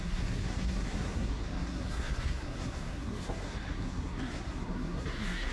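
Steady wind noise rumbling and hissing on the microphone, with low street background.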